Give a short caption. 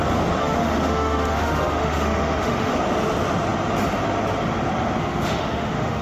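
Diesel engine of a High Speed Train (InterCity 125) Class 43 power car running, a low steady drone.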